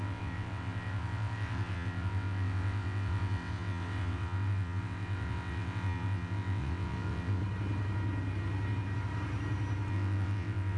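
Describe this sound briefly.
Heavy engine running in a steady low rumble.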